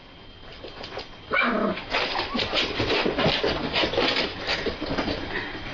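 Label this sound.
dog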